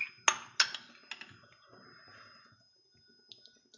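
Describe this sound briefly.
A spoon clicking and scraping against a frying pan while spreading sauce over a pizza base.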